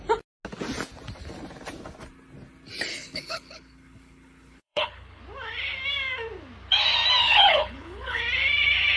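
A cat giving three long, angry meows, each rising and then falling in pitch, in the second half.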